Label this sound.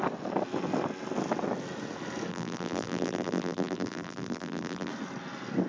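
wind, model airplane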